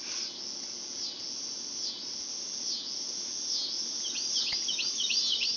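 A steady, high-pitched insect chorus that pulses about once a second, with a quick run of short chirps about four to five and a half seconds in.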